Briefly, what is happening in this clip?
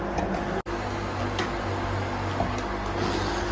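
Steady workshop hiss and hum, with a few light clacks as plastic motorcycle tail-light housings are handled and set down on the bench.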